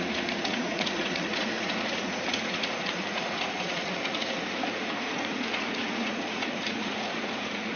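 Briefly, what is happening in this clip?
Model steam locomotive running along the layout track: a steady running noise with many small clicks of the wheels over rail joints and points. It grows louder as the engine comes close.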